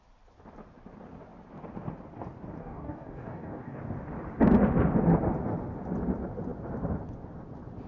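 Thunderstorm: rain and a low rumble of thunder fading in, with a sudden loud thunderclap about four and a half seconds in that rolls on afterwards.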